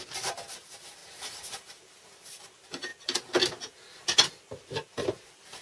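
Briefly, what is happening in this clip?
Small table-mounted saw with a reciprocating blade running steadily as it cuts a square opening in aluminium plate.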